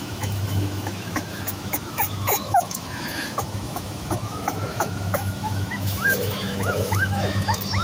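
Two-week-old American Pit Bull Terrier puppy giving faint, short whimpers and squeaks at scattered moments, the loudest about two and a half seconds in.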